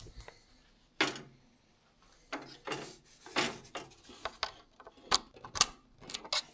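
Plastic knocks and the rattle of a coiled cable as a projector touch panel is handled, then several sharp clicks in the second half as a round cable connector is pushed into the panel's socket.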